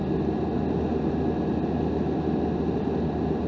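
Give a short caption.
Tecnam P2002 Sierra's Rotax 912 four-cylinder engine and propeller droning steadily in flight, heard from inside the cockpit with the hiss of airflow.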